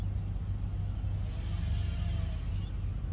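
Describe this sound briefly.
Steady low rumble.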